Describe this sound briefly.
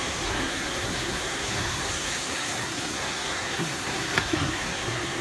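iRobot Roomba 675 robot vacuum running: a steady whirring hiss from its suction and spinning brushes.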